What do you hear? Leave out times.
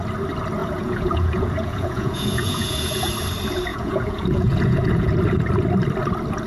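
Scuba breathing recorded underwater.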